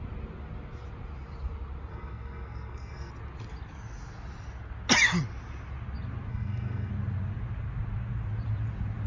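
1971 Chevrolet C10 pickup engine rumbling, getting louder from about two-thirds of the way through as the truck comes closer. About halfway there is a brief sharp sound that drops in pitch.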